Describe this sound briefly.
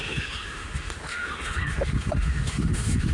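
Birds calling in the background.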